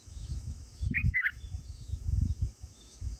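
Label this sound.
bulbul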